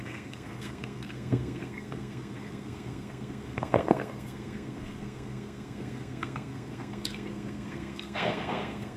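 Someone biting and chewing pizza, with a few short crunchy bites of crust, over a steady low hum.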